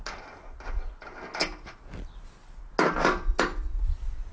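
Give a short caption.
Metal tools and parts clinking and knocking, a series of sharp separate strikes with a short ring.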